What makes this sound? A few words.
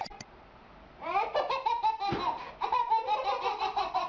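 baby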